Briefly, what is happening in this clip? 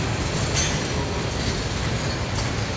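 Canadian Pacific freight train's boxcars and tank cars rolling past: a steady rumble of steel wheels on rail with clacks over the joints.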